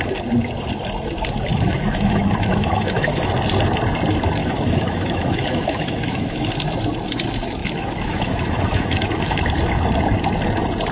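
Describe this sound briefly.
Underwater ambient noise picked up by a submerged camera: a steady, muffled low rushing of water, with an occasional soft thump.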